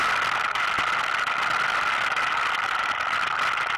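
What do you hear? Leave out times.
ATV engine running steadily while riding a rough dirt trail, with rattling from the machine.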